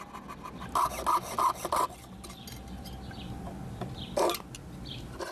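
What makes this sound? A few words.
metal filing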